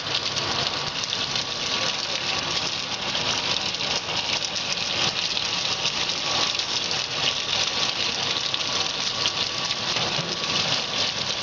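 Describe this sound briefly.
Corn snack extruder running steadily while it pushes out corn curls: a continuous, even machine noise with a strong high hiss and faint steady tones underneath.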